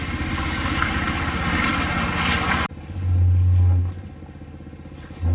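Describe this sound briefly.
An off-road vehicle's engine running steadily over broad noise.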